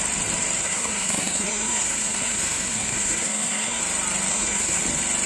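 A small engine on a fishing boat running steadily at an even speed, with a faint, steady high hiss over it.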